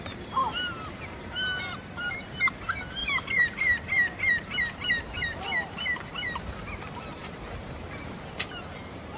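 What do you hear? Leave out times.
Birds calling: scattered short chirps.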